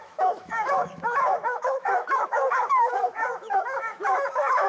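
A pack of bear hounds baying at a bear holed up in a den: rapid, overlapping barks and yips from several dogs at once, with no let-up.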